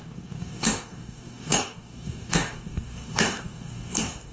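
Wooden mallet striking a wooden wedge in the top of an axe handle, six sharp, evenly spaced knocks a little under a second apart. The wedge is being driven into the handle's kerf to spread it and lock the axe head on.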